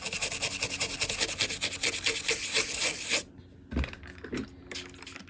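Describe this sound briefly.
White toothbrush scrubbing a small fibre eyelet board from a tube amp, wet with cleaner: a fast, steady, scratchy brushing.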